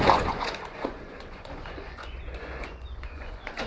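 Footsteps scuffing and crunching on a dirt and broken-brick floor, heaviest in the first half second, then lighter scattered steps. Faint bird chirps about three seconds in.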